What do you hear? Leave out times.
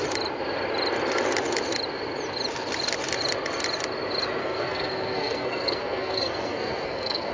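Electric-hauled sleeper train rolling across a long viaduct with a steel truss span.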